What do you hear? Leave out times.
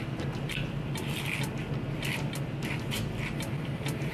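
Wet chewing and squishing of a mouthful of coleslaw.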